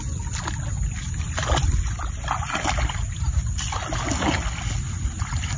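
Water splashing and trickling as a woven bamboo fish trap is lifted from a flowing ditch and set back down in it, with several short splashes and a steady low rumble underneath.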